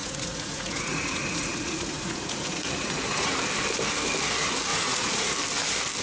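Small whole fish, scales left on, sizzling and spitting in hot oil in a carbon-steel wok, growing louder toward the end as the wok is swirled, with a few light clicks.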